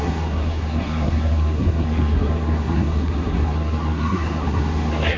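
A steady low motor hum over the chatter of a crowd on a busy street; the hum cuts off abruptly shortly before the end.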